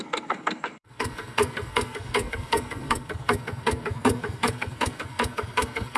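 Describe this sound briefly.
Yanmar TF150 single-cylinder diesel engine running steadily at pumping speed with an even, regular exhaust beat, belt-driving a water pump.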